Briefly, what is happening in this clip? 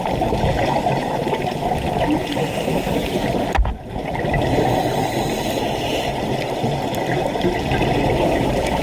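Underwater bubbling and rushing from scuba divers' exhaled regulator bubbles, heard through the camera housing.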